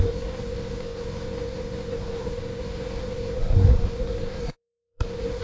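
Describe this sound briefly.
A steady, unwavering tone just under 500 Hz over a low electrical hum, the kind of interference whine picked up by a recording setup.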